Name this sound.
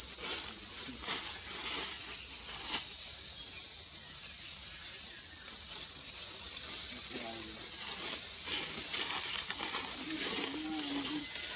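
insects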